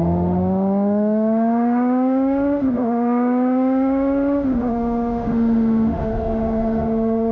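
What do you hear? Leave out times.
Honda CB650R's inline-four engine through a loud exhaust, revving up under acceleration with two quick upshifts, holding a steady cruise.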